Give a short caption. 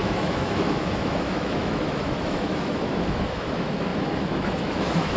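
Ocean surf washing onto the beach, a steady roar of waves with wind on the microphone.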